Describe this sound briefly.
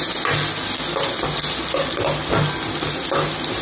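Chopped onion, garlic, ginger, green chilli and curry leaves sizzling as they are sautéed in hot oil in a kadhai.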